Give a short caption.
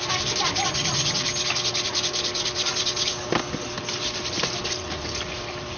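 Scooter grab bar being sanded by hand with quick back-and-forth scraping strokes, preparation for repainting.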